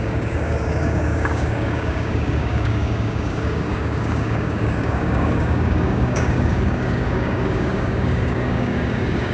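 Twin Yamaha outboard motors on a center-console boat running at low speed, a steady low hum.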